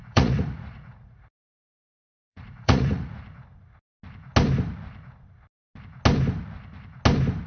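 Five loud, sharp bangs, each ringing out in a long echoing decay, falling in four separate bursts with dead silence between them.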